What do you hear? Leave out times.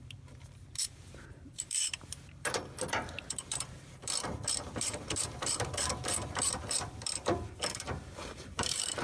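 Socket ratchet wrench clicking in quick repeated strokes as it tightens the nut on a radius arm bushing.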